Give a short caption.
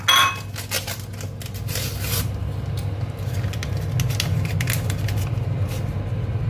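Flour being mixed by hand into a wet basbousa batter in a plastic bowl: faint scraping and squishing over a steady low hum.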